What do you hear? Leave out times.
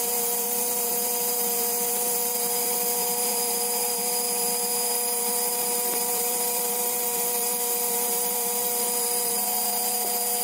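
xTool D1 Pro 40W diode laser engraver running while cutting thin basswood plywood: a steady hum made of several steady tones.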